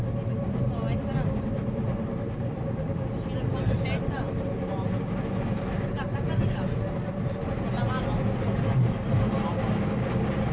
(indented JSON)
{
  "title": "Porto, R.do Infante Dom Henrique - Electrico",
  "date": "2010-10-16 11:55:00",
  "description": "old tram line 1",
  "latitude": "41.14",
  "longitude": "-8.62",
  "altitude": "19",
  "timezone": "Europe/Lisbon"
}